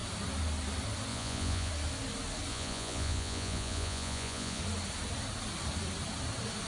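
Artificial waterfall pouring down a terraced rock face: a steady, loud rush of falling water with a low, uneven rumble underneath.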